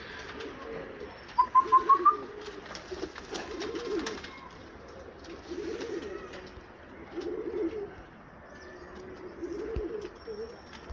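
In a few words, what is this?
pigeon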